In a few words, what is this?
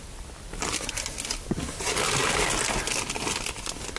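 plastic bag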